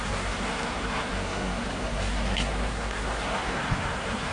Soundscapes > Nature
Sea in Ushant
The calm waves of YUZIN beach in Ushant. Recorded with a Zoom H4N Pro